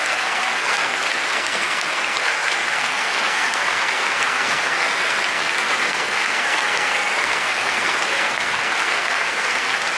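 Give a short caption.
A large audience applauding steadily.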